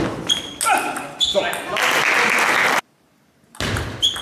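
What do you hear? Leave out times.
Table tennis rallies: the ball clicks in quick runs off the bats and table.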